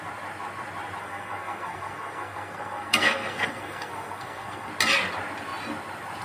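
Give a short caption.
Mango pakoras deep-frying in hot oil with a steady sizzle.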